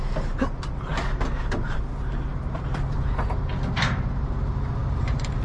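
Roll-off bin truck's engine running steadily with a low hum, under a scatter of sharp metal clanks and rattles.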